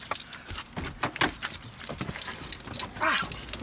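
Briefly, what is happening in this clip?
Car keys jangling and clicking again and again as they are handled.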